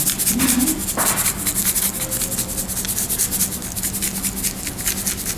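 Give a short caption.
Seasoning shaker shaken over raw fish fillets: rapid, fairly quiet dry rattling ticks of the granules.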